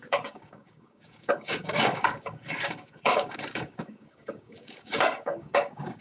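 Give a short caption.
Baby spinach leaves rustling as handfuls are packed down into a blender jar, in short irregular bouts with brief pauses.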